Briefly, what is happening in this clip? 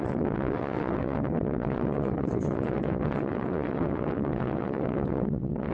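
Loud, steady wind buffeting the microphone: a continuous rushing noise that flutters unevenly.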